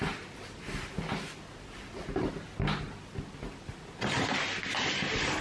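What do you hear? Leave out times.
Hands kneading and pressing a ball of pasta dough on a floured wooden table: soft rubbing and pressing sounds.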